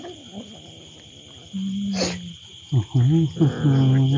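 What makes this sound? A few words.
cat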